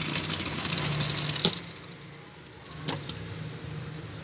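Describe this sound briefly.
Hot rice water gushing and splashing from a steel pot into a plastic colander in a steel sink, draining boiled rice, with a low steady hum underneath.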